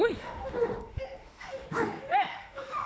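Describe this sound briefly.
Several dogs barking.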